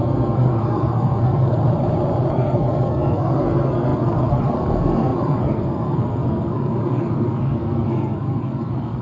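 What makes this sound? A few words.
outdoor ambience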